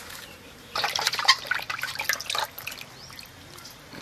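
Water splashing and dripping in a steel bowl as hands wash hilsa fish heads, with a run of splashes about a second in and a single splash near the end.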